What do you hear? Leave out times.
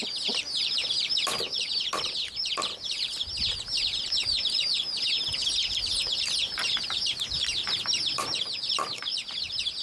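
A dense, unbroken chorus of many quick high chirps, with scattered sharp clicks throughout.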